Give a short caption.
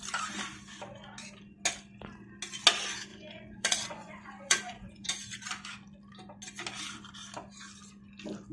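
Metal spatula scraping and clinking against the inside of a stainless steel pressure cooker as black-eyed peas and potato cubes are stirred into thick masala.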